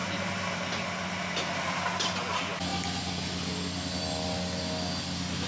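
A motor running with a steady low hum, its pitch shifting slightly about three seconds in, with a few sharp knocks about two seconds in.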